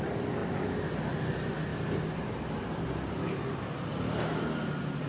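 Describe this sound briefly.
Steady road-traffic noise with a low engine hum.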